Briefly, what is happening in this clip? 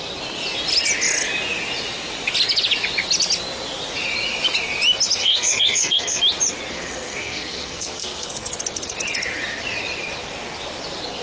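Wild birds singing.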